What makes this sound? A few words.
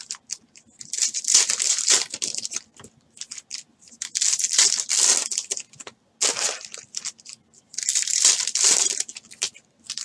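foil wrapper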